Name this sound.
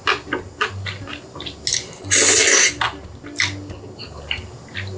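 noodle slurping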